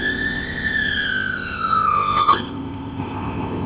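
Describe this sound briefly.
Sirens on fire engines going to an emergency call, wailing in overlapping rising-and-falling sweeps, over vehicle and road noise.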